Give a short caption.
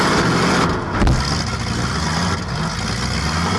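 Demolition derby Metric Cadillac's engine revving up and down over and over through open exhaust stacks, heard from inside the cab.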